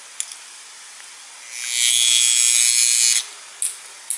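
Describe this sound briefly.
A brief buzzing whir from the small clock motor and its gears.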